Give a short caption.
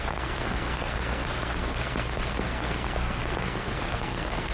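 Steady static hiss with scattered crackling clicks over a low, steady hum.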